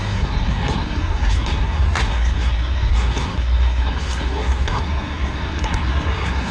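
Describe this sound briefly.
Scattered clicks and scuffs of a climber's hands and rubber climbing shoes on the rock.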